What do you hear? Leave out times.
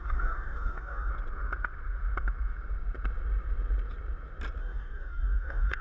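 Skateboard wheels rolling on concrete close by: a steady rolling rumble with sharp clacks of the board striking the ground.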